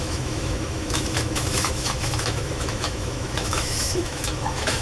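Paper cardstock card being handled and turned over in the hands: light rustling and scattered soft clicks over a steady low hum.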